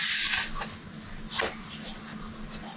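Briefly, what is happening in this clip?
A paper page of a large book being turned.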